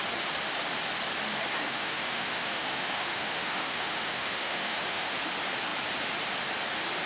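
Waterfall cascading over limestone tiers into pools, a steady, even rush of water.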